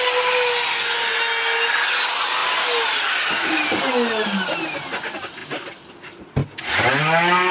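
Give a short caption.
Wooden boards knocked and slid about on a workbench.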